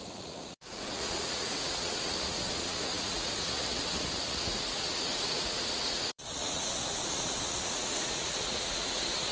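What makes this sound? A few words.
waterfall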